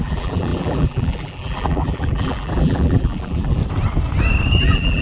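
Mountain bike tyres crunching over loose, dusty gravel and rocks, with the bike rattling, as it descends at race speed. About four seconds in, a long, steady high whistle comes from the spectators.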